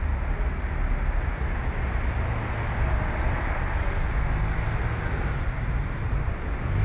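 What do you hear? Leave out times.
Steady city street traffic noise, a continuous rumble of vehicles.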